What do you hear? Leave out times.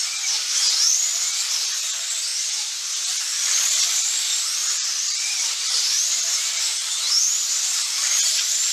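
1/24 scale GTP slot cars racing, their small electric motors whining high over a steady hiss. The pitch rises and falls again and again as the cars speed up on the straights and drop off into the turns.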